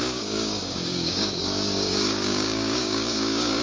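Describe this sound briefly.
Yamaha YFZ450 quad's single-cylinder four-stroke engine under hard riding, its pitch repeatedly rising and falling as the throttle is opened and backed off through the turns, with brief drops where the rider lifts off or shifts.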